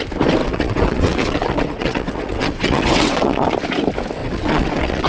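Mountain bike rattling and clattering down a rough rock trail: tyres knocking over rocks and the bike's parts rattling, as a steady run of sharp knocks over rushing noise.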